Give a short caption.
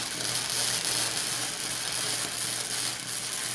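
Hobart Handler 125 flux-core wire-feed welder laying a bead on steel angle iron.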